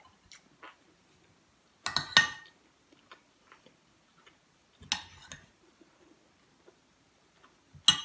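Metal cutlery clinking and scraping against a plate and a serving bowl during a meal: a few sharp clinks, loudest around two seconds in and again about seven and a half seconds in, with softer taps between.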